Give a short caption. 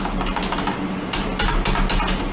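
Typing on a computer keyboard: short runs of key clicks separated by brief pauses.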